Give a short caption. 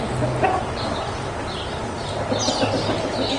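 House sparrows chirping faintly in short, scattered calls as they forage, with a chicken clucking now and then in the background.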